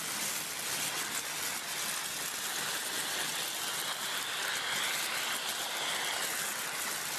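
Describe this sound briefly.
Vacuum cleaner running steadily as its nozzle sucks up dried beans and macaroni, the pieces rattling and clicking as they are pulled up the metal tube.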